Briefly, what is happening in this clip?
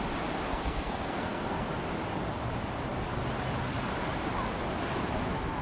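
Ocean surf breaking and washing up a sandy beach, with wind blowing on the microphone.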